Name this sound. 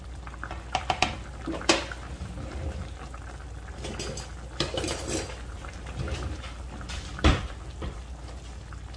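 simmering pan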